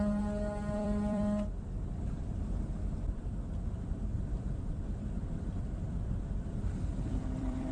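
A vehicle horn sounds one steady blast of about a second and a half, over the steady road and cab noise of a truck at highway speed. A fainter horn-like tone sounds again about seven seconds later.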